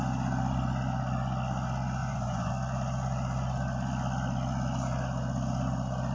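Kubota MU4501 tractor's diesel engine running steadily under load while pulling a 6 ft Shaktiman rotavator through the soil. The engine is not straining, the tractor barely feeling the load, and it runs quietly.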